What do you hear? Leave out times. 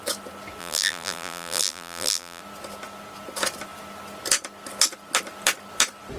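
Chef's knife cutting bell peppers on a wooden cutting board: a few crisp slicing cuts.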